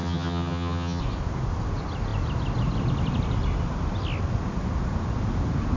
hünger, feldweg: weide - the city, the country & me: pasture, birds
birds, long grass rustling in the wind
the city, the country & me: may 7, 2011